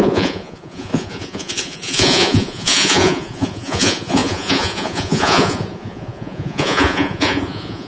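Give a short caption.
Thin wooden slats of a fruit crate being pried and pulled off with pliers, giving a series of sharp cracks and snaps.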